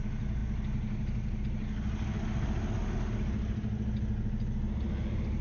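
Semi truck's diesel engine running steadily at low revs, heard from inside the cab as the tractor-trailer reverses slowly. A soft rushing noise swells and fades around the middle.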